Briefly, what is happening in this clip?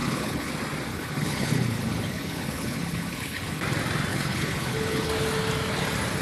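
Street traffic running steadily past.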